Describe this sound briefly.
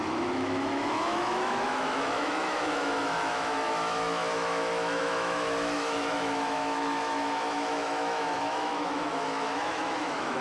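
Modified pulling truck's engine at full throttle, dragging a weight sled.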